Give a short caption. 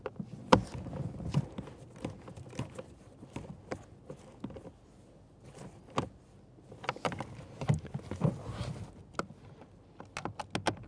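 Hand tools working the mounting screws of an HVAC blower motor in its plastic housing: irregular sharp clicks and ticks, some in quick runs like a ratchet turning, with metal tool tapping on plastic.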